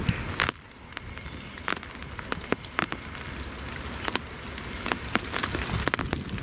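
Rain pattering, with irregular sharp drops ticking close to the microphone over a steady hiss; the hiss falls away about half a second in and slowly builds again.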